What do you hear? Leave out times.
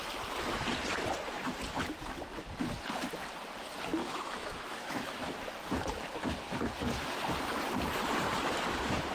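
Canoe running down a fast, shallow stream: water rushing and churning over riffles, with irregular splashes and knocks from paddle strokes and the hull.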